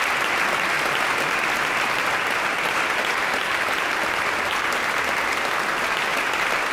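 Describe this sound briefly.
Audience applauding steadily.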